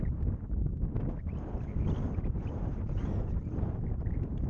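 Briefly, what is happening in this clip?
A horse cantering on a grass track: hoofbeats thud again and again under loud wind rush and buffeting on the microphone.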